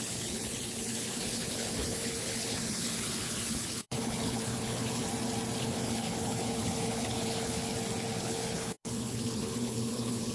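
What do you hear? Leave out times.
Steaks sizzling in an oiled grill pan.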